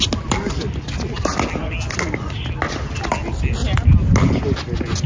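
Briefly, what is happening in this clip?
Pickleball paddles hitting a hard plastic ball in rallies: sharp pocks at irregular intervals, with faint voices behind them.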